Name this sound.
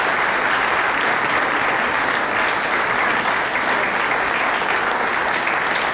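applause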